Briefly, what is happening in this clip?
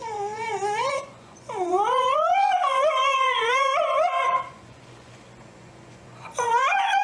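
French bulldog howling in long, wavering, warbling cries. A few shorter rising howls come first.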